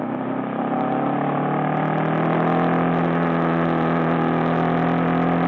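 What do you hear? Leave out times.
Aprilia Pegaso motorcycle engine under way, heard from the handlebars. Its pitch rises and falls several times as the rider accelerates and backs off through the bends.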